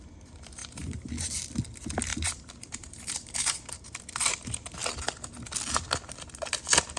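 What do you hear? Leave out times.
Foil wrapper of a Panini Prestige football card pack crinkling and tearing as it is handled and ripped open.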